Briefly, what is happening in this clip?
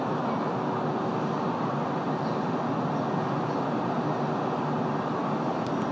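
Steady city traffic noise, a constant hum with no distinct events.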